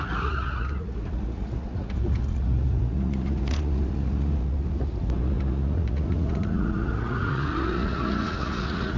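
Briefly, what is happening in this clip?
Nissan S13's turbocharged SR20DE four-cylinder engine revving up and falling back again and again while drifting, heard from inside the cabin. Tyres squeal through three long slides.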